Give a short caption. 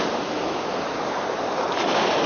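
Small ocean waves breaking and washing up a sandy beach.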